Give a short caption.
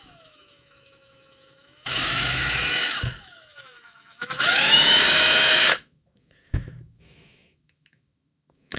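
Milwaukee Fuel cordless impact driver given short trigger pulls with nothing in the chuck, test-running after reassembly.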